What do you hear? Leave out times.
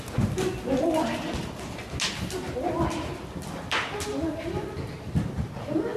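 Hoofbeats of a horse cantering on soft dirt arena footing, under saddle.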